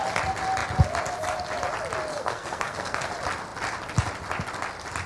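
A congregation applauding with scattered hand claps that slowly thin out. A faint held tone wavers under the first half and fades out.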